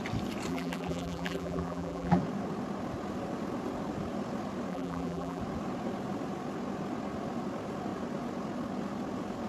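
Steady background rumble and hiss, with a few faint clicks in the first second or so and a single sharp knock with a short ring about two and a half seconds in.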